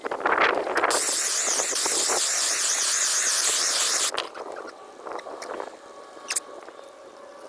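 A loud, steady hiss with a slight wavering flutter starts about half a second in and stops abruptly about three seconds later. A single sharp click comes a couple of seconds after it.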